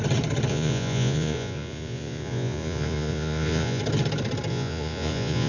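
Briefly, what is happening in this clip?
Scroll saw running, its reciprocating blade cutting through a walnut board.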